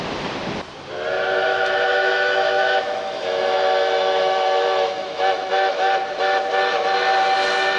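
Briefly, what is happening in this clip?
Freight cars and a caboose of a steam-hauled logging train rolling past, wheels clattering on the rails.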